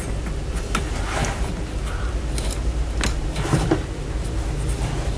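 Scattered light clicks and scrapes of a magnifier lamp's arm and clamp being handled as the clamp's thumb screw is tightened by hand.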